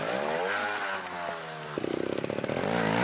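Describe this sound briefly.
Trial motorcycle engine revving in repeated throttle blips.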